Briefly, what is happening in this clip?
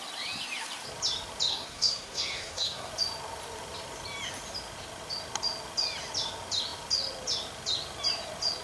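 Woodland birdsong.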